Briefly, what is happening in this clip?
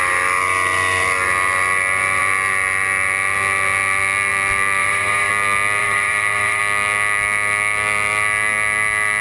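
Racing hydroplane's outboard engine running flat out, heard from on board as a steady high-pitched whine.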